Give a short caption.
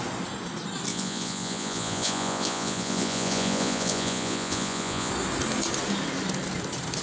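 Several sharp metal clicks as parts of a MAX stapler are handled and hooked together, over a steady low background hum.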